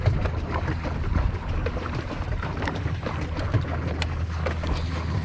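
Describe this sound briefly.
Small waves lapping and knocking against a paddle boat's hull under many small, irregular clicks, over a steady low hum, with light wind on the microphone.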